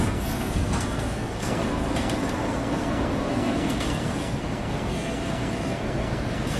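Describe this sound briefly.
Tram running along its track, heard from inside the car: a steady rumble of wheels and running gear.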